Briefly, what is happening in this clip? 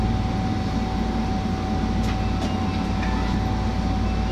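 Keihan 800 series subway train standing at an underground platform: a steady low hum from the train with a thin steady whine.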